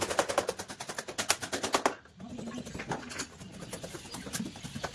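A rapid run of sharp taps, many to the second, with a short break about two seconds in.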